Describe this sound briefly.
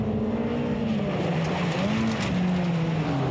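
Several folkrace cars racing on a dirt track, their engines revving up and down in overlapping notes as they accelerate and lift for the corners.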